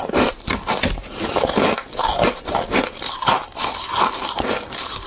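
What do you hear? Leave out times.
Close-up crunching of a person biting and chewing soft, snowy-textured frozen ice: a dense, irregular run of crisp crunches and crackles.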